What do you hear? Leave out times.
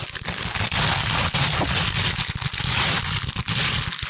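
Clear plastic bags of toy brick pieces crinkling and tearing as they are handled and pulled open.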